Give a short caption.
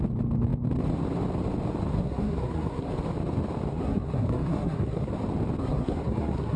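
A Subaru WRX's turbocharged flat-four engine driven hard on a dirt rallycross course, heard from a camera mounted outside the driver's door. The revs climb and fall repeatedly through gear changes and corners.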